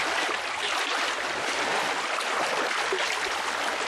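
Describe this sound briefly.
Small sea waves lapping and washing at the water's edge: a steady wash of water broken by many small splashes.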